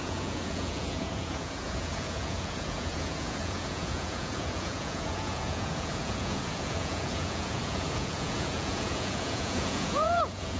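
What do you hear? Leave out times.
Waterfall and mountain stream rushing steadily over rocks.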